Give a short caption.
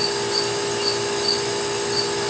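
Hermetic compressor of an old Borg Warner Norge refrigerator running with a faint, steady hum, very quiet.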